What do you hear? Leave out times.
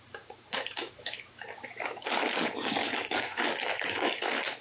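Plastic ziplock bag crinkling and rustling in irregular crackles as it is handled and its zip seal is pulled open.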